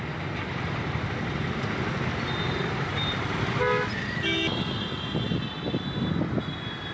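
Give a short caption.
Dense city road traffic heard from a moving motorcycle: a steady rumble of engines and tyres. Vehicle horns honk over it, a few short honks early and a longer stretch of honking later on.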